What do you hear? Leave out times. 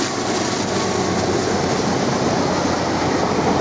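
NSW 44 class Alco diesel-electric locomotive working hard up a grade.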